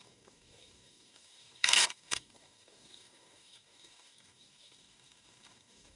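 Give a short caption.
Mountain bike tyres rolling over a trail of dry fallen leaves, a steady crunching rustle. Sharp knocks come as the bike jolts over bumps.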